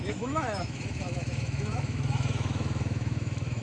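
An engine running steadily nearby with an even low throb, a little louder in the second half, under brief background voices.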